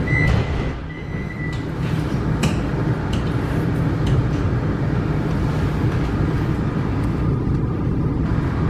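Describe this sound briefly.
Inside a Vienna U-Bahn U1 train at a station stop.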